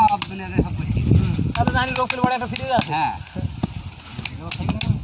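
Irregular sharp knocks and chops of several workers' hand tools and wooden sticks striking the soil of a seedbed, several impacts a second in clusters.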